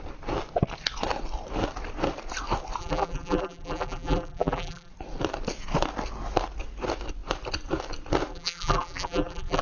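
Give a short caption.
Frozen fruit ice crunching between teeth: a person biting and chewing pieces of frozen passion fruit ice and shaved ice, in rapid crunches that go on without a break.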